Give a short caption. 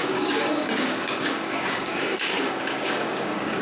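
Fuchka (panipuri) being eaten: crisp hollow puri shells cracked open with the fingers and chewed, with light clinks of spoons and glass bowls. It comes as scattered small crisp clicks and crunches.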